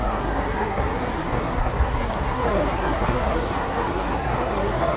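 Steady outdoor background noise, a low rumble with an even hiss above it and no distinct events.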